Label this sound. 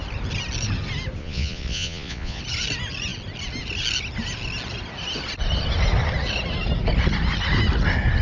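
bird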